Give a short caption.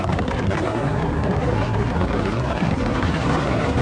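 Steady rush of wind buffeting the microphone on the deck of a moving harbor cruise boat, over the boat's engine and water running past the hull.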